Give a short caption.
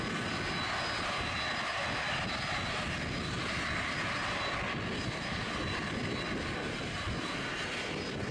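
Boeing 767-400ER's twin turbofan engines at taxi power: a steady rumble and hiss with a thin, high, even whine.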